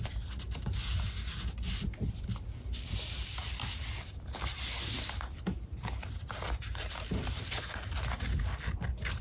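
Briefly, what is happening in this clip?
Folded origami paper units rustling and crinkling as they are handled and slotted into one another, in irregular bursts with small clicks of paper edges.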